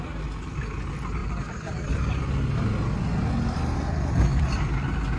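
Heavy construction machine's diesel engine running, getting louder about one and a half seconds in, with voices in the background.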